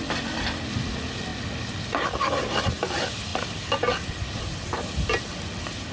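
Clam meat sizzling in oil in a frying pan while a metal spatula stirs it. From about one and a half seconds in, the spatula scrapes and clacks against the pan several times.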